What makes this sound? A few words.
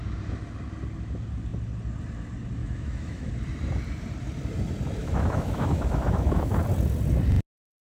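siren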